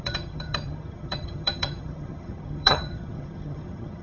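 Glass burette clinking against a glass beaker as it is rinsed: a run of light clinks in the first two seconds, then one louder clink with a short ring about three seconds in.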